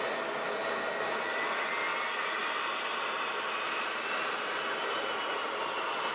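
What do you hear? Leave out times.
Steady jet-aircraft roar of engine and rushing air, heard from inside an aircraft in flight, with a faint high tone slowly wavering up and down.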